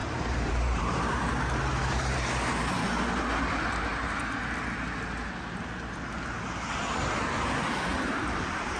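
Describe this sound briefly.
Road traffic: a steady hum of passing vehicles.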